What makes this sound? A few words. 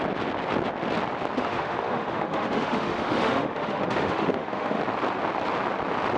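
wind noise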